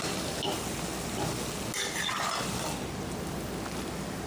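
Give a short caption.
Metal spatula stirring and scraping chicken pieces in a steel karahi.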